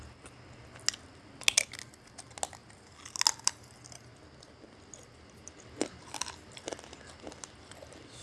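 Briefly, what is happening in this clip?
A person biting and chewing something hard and crunchy close to the microphone.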